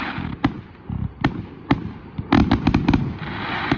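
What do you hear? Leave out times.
Aerial fireworks going off.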